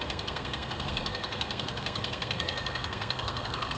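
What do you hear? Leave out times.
Cordless impact driver hammering steadily with a very fast, even rattle and a thin whine, driving screws through a window's nailing flange into the wall framing.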